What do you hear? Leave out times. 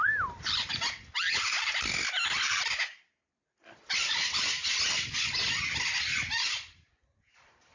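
White-fronted Amazon parrots calling loudly in long stretches of harsh squawks separated by short quiet gaps.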